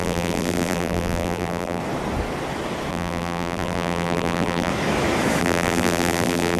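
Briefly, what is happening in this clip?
Ocean surf.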